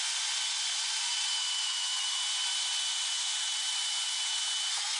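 Portable band saw cutting through a soft aluminum hub piece, running steadily with a thin high whine over the rasp of the blade, and stopping abruptly near the end.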